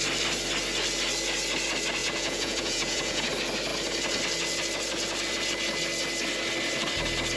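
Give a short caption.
Pet blower (air gun) running steadily, a loud rush of air over a motor hum, blowing water out of a wet dog's coat.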